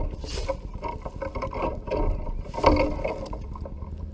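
Rustling and scraping handling noise close to the microphone as a caught bass is held and handled, over a steady low wind rumble. Two sharper, louder rustles come about half a second and three seconds in, then it settles.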